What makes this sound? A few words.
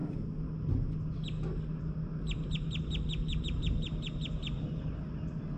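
bird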